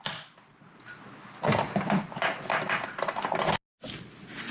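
A power strip's rocker switch clicks once, followed by a run of sharp clicks and knocks of hands handling the equipment. The loudest knock comes near three and a half seconds in, and a few lighter clicks follow.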